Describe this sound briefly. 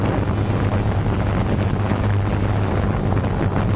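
DJI Phantom 2 quadcopter's electric motors and propellers running steadily in flight, heard through the camera mounted on the drone.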